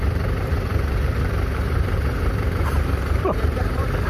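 Tractor engines running steadily at a distance, a low rumble. One brief sharp call or squeak cuts in about three and a half seconds in.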